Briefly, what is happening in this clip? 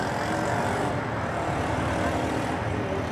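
Steady din of a large outdoor city crowd and street traffic, voices and engines blended into an even roar with no distinct bangs.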